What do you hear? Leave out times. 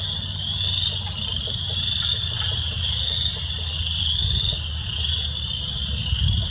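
Chorus of spring peepers: many high, rising peeps overlapping into a continuous shrill ring, over a low rumble.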